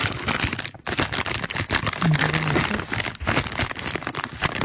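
Clear plastic packaging bag crinkling and rustling as it is handled, with a short vocal hum about two and a half seconds in.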